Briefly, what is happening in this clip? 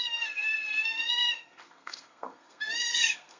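A run of animal calls from several clips.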